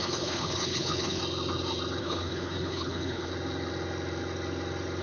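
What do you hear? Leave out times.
Tap water running from a pull-down faucet into a nonstick pot, with a steady motor hum under the flow.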